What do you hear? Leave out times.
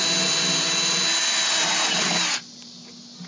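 Cordless drill with a 3/16-inch bit drilling pilot holes into an aluminium boat gunwale.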